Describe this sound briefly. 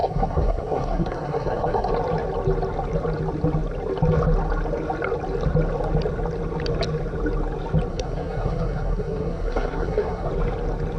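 Muffled underwater pool sound: a steady low hum under soft swishing and bubbling from a swimmer's underwater arm strokes, with a few small clicks.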